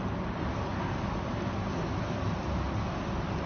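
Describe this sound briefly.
Steady rushing noise with a low hum at a charcoal grill oven, where a rib eye steak cooks over glowing coals.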